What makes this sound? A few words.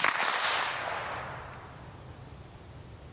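suppressed rifle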